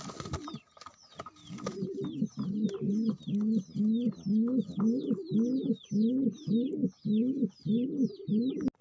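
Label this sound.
pigeon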